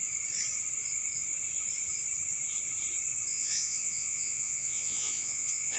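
Steady chorus of crickets: a continuous high-pitched trill.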